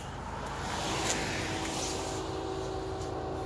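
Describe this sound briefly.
Horn of an approaching Union Pacific GE C45ACCTE locomotive sounding a chord in the distance.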